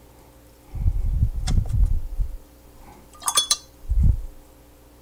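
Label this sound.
clinking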